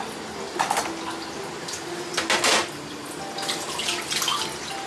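Tableware clinking a few times, sharpest about a second in and again in a quick cluster around two and a half seconds in, over a steady low hiss.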